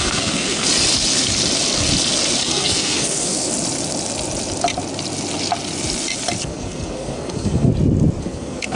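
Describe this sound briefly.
Salmon fillets and onions sizzling in butter in a frying pan.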